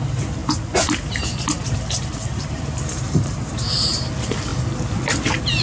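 Scattered light crackles and rustles of dry leaf litter as macaques move over the ground, with a few sharp clicks. There are a couple of brief high chirps near the end.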